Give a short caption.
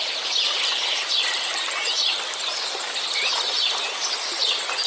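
Mountain stream rushing steadily over rocks, with small birds chirping again and again above the water.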